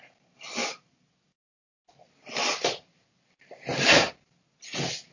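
A karateka's short, forceful exhalations, six or seven brief bursts of breath pushed out with his techniques, the loudest about four seconds in. The sound cuts to dead silence between the breaths, as through a video call.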